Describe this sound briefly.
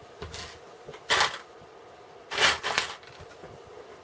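Plastic BlueBrixx building bricks being handled and pressed together: scattered sharp clicks and short rattles over a faint steady hum.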